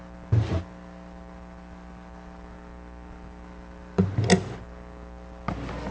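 A steady electrical mains hum in a quiet room, broken by three short bumps: one about half a second in, a sharper one about four seconds in, and one near the end.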